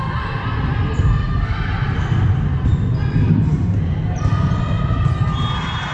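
Volleyball rally in a gym: the ball is served right at the start and struck several more times as players pass and set it, with sneakers squeaking on the hardwood court and players calling out, echoing in the large hall.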